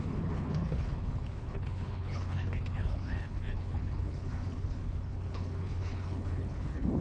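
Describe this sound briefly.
Wind rumbling on an action camera's microphone and bicycle tyres rolling on paved path while riding.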